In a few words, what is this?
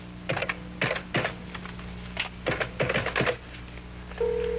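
telephone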